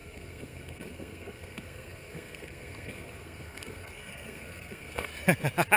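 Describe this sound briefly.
Steady low wind and handling rumble on a body-worn camera's microphone.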